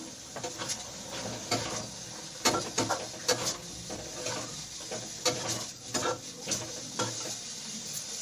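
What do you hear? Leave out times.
Flat metal spatula scraping and clinking against a metal kadhai as a drumstick and potato curry is stirred, over a steady sizzle from the pan.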